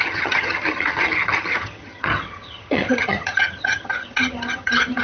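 A spoon stirring and scraping thick rice-flour and coconut batter in a bowl. The spoon clinks and taps against the bowl again and again, with one sharper knock about two seconds in.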